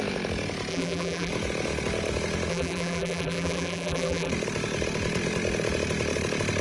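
Stihl MS 382 chainsaw's two-stroke engine comes in just after the start with a brief high rev that falls away, then idles steadily.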